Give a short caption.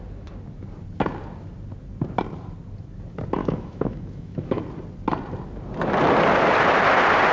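A tennis rally on a grass court.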